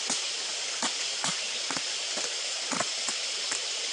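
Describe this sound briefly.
Sharp, irregular knocks of a hand tool chopping into soil and brush, about ten strikes.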